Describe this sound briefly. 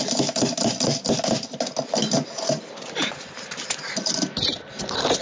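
Hand ratchet clicking in quick, rapid strokes, turning the forcing screw of a puller to pull a brake drum off a rear axle.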